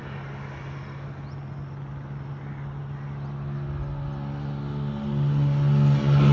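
Motorcycle engine running steadily as the bike approaches, growing louder and reaching its loudest as it draws level at the end.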